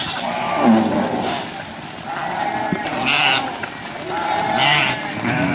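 Cattle calling: several lowing, bleat-like calls one after another, some bending in pitch.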